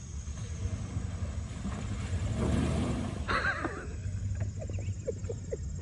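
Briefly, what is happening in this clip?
Dodge Ram pickup's engine running and revving as the truck drives into a mud hole and gets stuck.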